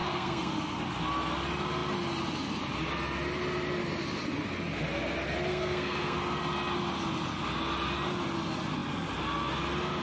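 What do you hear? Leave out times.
Massey Ferguson 385 tractor's four-cylinder diesel engine working hard under heavy load.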